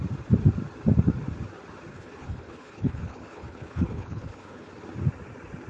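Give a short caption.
Steady background hiss, like a fan or distant traffic.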